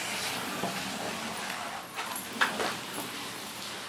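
Pencil drawing a long arc on brown pattern paper: a steady, continuous scratching of lead on paper, lighter in the second half.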